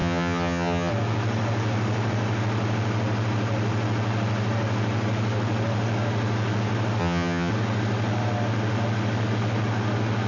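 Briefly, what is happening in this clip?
Cessna 172 diesel engine and propeller droning steadily at cruise power in flight, a constant low hum with no change in pitch.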